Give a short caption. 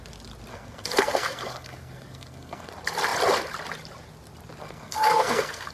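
Pool water splashed by a person's arms in an inflatable above-ground pool.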